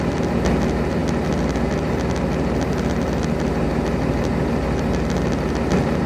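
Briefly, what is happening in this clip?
Diesel truck engine idling steadily.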